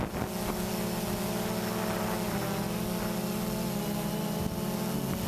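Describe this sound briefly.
Quadcopter drone's electric motors and propellers buzzing, heard from the camera on the drone itself, the pitch wavering and shifting as it manoeuvres.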